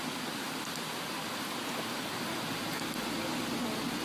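Steady faint background hiss, with a few small faint clicks about a second in and again near the end.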